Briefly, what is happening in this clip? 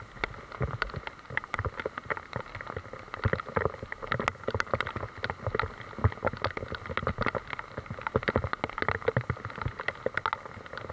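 Rain in woodland: a steady hiss with many irregular sharp drop taps close to the microphone.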